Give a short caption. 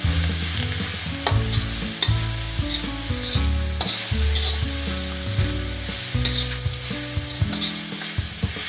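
A steel spatula stirring and scraping around an iron kadai, in repeated strokes, while onions and spices sizzle and fry in hot oil. Low held notes change pitch in steps underneath.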